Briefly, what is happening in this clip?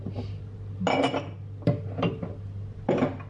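Kitchen utensils clinking against dishes: about eight sharp, irregularly spaced clinks, each with a short ring, over a low steady hum.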